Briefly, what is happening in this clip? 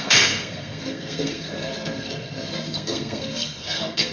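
A ladle stirring liquid in a stainless steel saucepan, knocking against the pot now and then.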